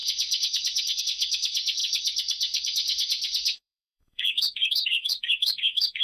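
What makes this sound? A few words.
songbird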